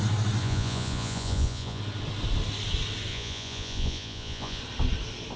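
Diesel locomotive running: a low, steady engine hum with hiss. The hum drops away about one and a half seconds in, leaving hiss and a few scattered knocks as the sound slowly fades.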